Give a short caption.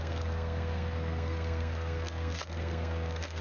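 Excavator engine running steadily while its hydraulic log-splitter attachment drives a wedge through logs, the wood cracking and splintering again and again.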